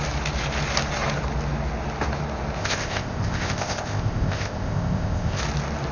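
Plastic bubble wrap crinkling and rustling in short bursts as it is unwrapped by hand, over a steady low hum.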